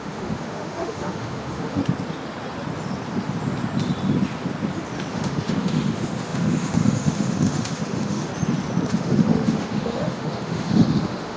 Griffith Park, Dublin, Co. Dublin, Ireland - Playground beside Tolka River
Bealtaine workshops with older people exploring the soundscape and landscape of the River Tolka as it flows through Griffith Park in Drumcondra, Dublin. Recordings were made through a series of walks along the river. The group reflected on these sounds through drawing and painting workshops in Drumcondra library beside the park
13 May 2015, ~11:00